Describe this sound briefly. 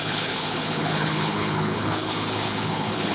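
Water poured from a bottle onto a hot forged steel claw hammer head held in tongs, hissing and sizzling as it flashes to steam over the steady splash of the stream: the steel being quenched.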